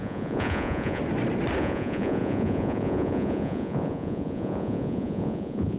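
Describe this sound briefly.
Artillery fire.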